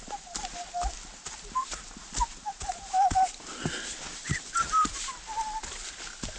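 A person whistling a simple tune in short phrases, with footsteps on a dirt forest trail thudding about once a second.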